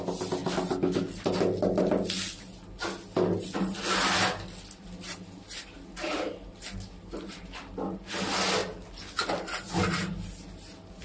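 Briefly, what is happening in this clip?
Irregular scraping and rubbing strokes of hand tiling work on a wall spread with cement tile adhesive.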